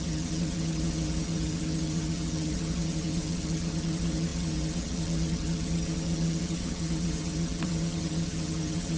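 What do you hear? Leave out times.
Steady electrical mains hum with its overtones over faint hiss, unchanging throughout.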